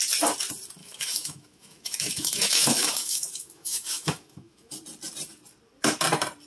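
Kitchen knife cutting a whole onion in half on a plastic cutting board, the dry onion skin crackling as it is cut and handled, with a few sharp knocks on the board.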